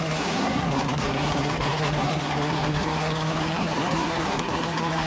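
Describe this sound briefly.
Formula 5000 racing cars' 5-litre V8 engines running at a loud, steady idle.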